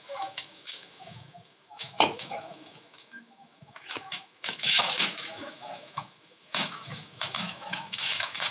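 Irregular clinks and knocks of metal cooking pots and plates being handled and set down, some sharp and loud, over a faint steady high-pitched tone.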